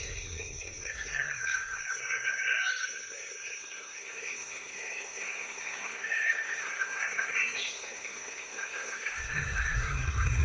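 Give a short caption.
Insects trilling steadily with a few short bird calls over them.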